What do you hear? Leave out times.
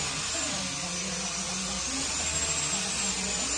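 Electric angle grinder fitted with a sanding disc, running steadily as it sands teak wood, its high motor whine rising and falling in pitch as it is worked along the wood.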